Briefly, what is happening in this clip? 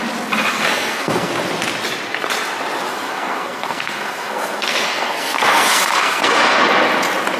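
Hockey skate blades scraping and carving on rink ice in several hissing scrapes.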